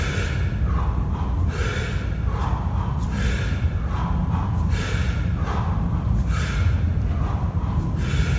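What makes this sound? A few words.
breathing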